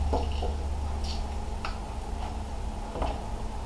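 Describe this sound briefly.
Lemon halves being handled and fitted into a hand-held lemon press: a few light clicks of the press and soft squishes of the fruit, with juice dripping, over a low steady hum.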